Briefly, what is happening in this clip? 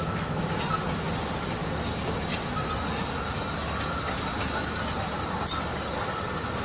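Pakistan Railways passenger coaches rolling slowly past on departure: a steady rumble of wheels on rail with scattered clicks.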